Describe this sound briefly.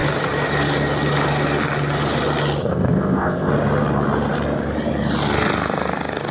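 Helicopter lifting off and climbing away: a steady drone of rotor and engine under a loud rushing noise.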